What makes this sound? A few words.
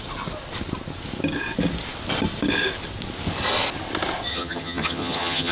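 chicken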